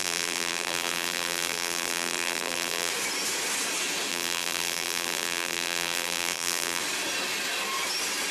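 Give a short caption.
Freight train tank cars rolling past close by: a steady rumble and rush of steel wheels on rail, with a faint wheel squeal on the curve.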